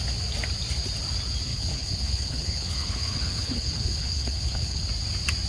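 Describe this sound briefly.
Steady, unbroken high-pitched drone of insects over a low rumble, with a few faint clicks.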